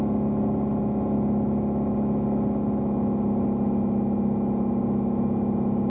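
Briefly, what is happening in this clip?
Small aircraft's engine and propeller droning steadily in the cockpit as it comes in low over the runway to land: a loud, even hum with a strong low tone.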